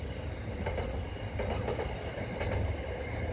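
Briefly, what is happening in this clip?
A container freight train's wagons rolling past at speed: a steady rumble of wheels on rail, with a rhythmic clickety-clack over the rail joints.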